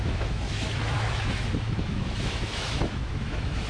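Wind buffeting the microphone over water rushing and splashing past a powerboat's hull, the hiss swelling and easing every second or two. A steady low hum runs underneath.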